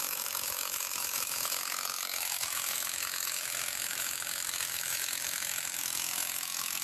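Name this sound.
impact wrench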